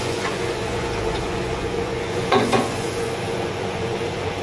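Steady low mechanical hum with a light hiss, with one short sound about two and a half seconds in.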